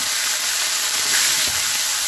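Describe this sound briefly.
New York strip loin steaks sizzling steadily in hot oil in a frying pan.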